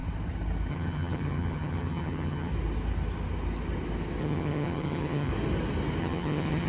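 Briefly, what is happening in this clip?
A TransPennine Express Class 802 train approaching along the line, its steady rumble growing louder as it nears.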